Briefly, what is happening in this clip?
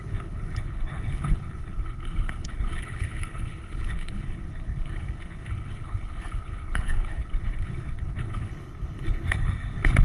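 Mountain bike descending a loose, dry dirt trail at speed: a steady rush of tyre and wind noise, broken by frequent sharp clacks and rattles as the bike hits bumps.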